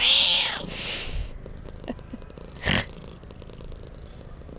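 Domestic cat purring steadily close by. Over it, a spoon scrapes topping out of a plastic jug near the start, and about three seconds in there is a single sharp clink.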